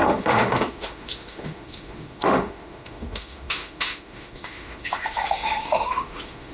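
Water poured from a plastic pitcher into a drinking glass about five seconds in, its pitch rising as the glass fills. Before that come a few sharp knocks, the loudest about two seconds in.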